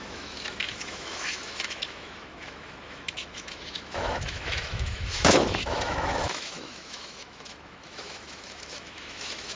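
A single loud, sharp bang about halfway through, inside a low rumble that lasts about two seconds. Faint scattered clicks come before and after it.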